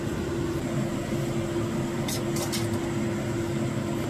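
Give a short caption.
Metal spatula clinking and scraping against a wok while pork in tomato sauce is stirred.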